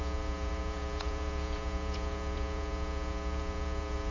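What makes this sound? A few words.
mains hum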